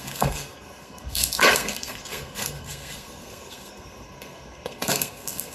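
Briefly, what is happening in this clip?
Knife slicing through a crisp baked yufka börek, the flaky pastry layers crackling in several bouts as the blade is worked down through them.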